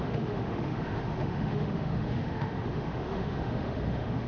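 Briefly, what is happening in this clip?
Steady, low rumbling background of a busy street-food stall with a murmur of voices, over which long French fries bubble in a deep fryer of hot oil as they are stirred with tongs.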